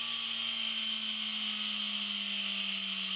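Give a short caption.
BMW S1000XR's inline-four engine through a MIVV Speed Edge slip-on exhaust, revving up through several gears in quick rises of pitch.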